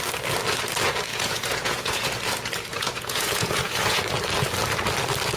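Clear plastic bag crinkling and crackling continuously as it is handled, shaken and squeezed with chicken pieces inside.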